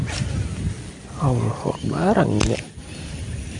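A man's wordless voice, sliding up and down in pitch for about a second and a half, then one sharp click, over faint outdoor background and handling noise.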